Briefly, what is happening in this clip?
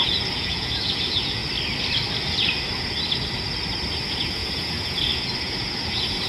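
Insects drone steadily at a high pitch, with scattered short bird chirps and twitters over them.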